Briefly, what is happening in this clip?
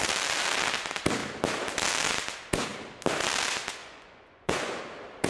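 Pyroland 'Geiler Macker' consumer firework battery (cake) firing.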